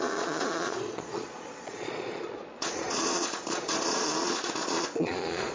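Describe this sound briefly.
Tack welding on steel braces.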